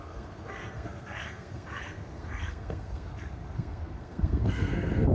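Crows cawing in a short run of harsh calls about half a second apart, with another call near the end over a louder low rumble.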